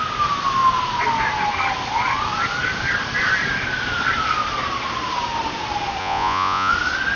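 A siren wailing: its pitch rises over about a second and a half, then falls slowly over about three seconds, about two full cycles.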